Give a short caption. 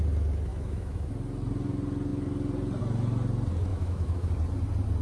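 Yamaha TT-R 230's air-cooled single-cylinder four-stroke engine running under load on a motorcycle chassis dynamometer during a power test.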